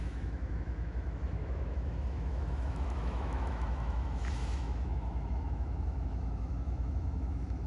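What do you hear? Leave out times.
Union Pacific GE diesel-electric locomotives running as they roll slowly past, a steady low engine rumble.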